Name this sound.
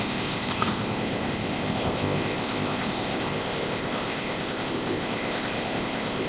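rushing noise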